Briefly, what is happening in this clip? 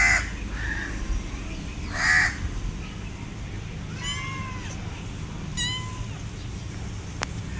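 Kitten mewing in short bouts of several calls, with quieter stretches between.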